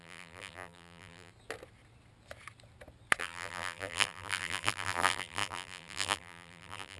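Plastic front drive wheel of a self-propelled lawnmower scraping and clicking against its axle and drive gear as it is pulled off. There are a few scattered clicks at first, then about three seconds of denser scraping and knocks about three seconds in.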